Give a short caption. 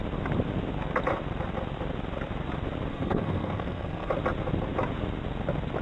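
Wind rushing over a model yacht's deck, with irregular sharp clicks and taps from the Hurricane 1000 RC yacht's rigging, blocks and sail knocking in the gusts.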